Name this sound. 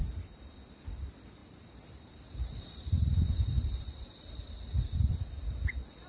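nestling bird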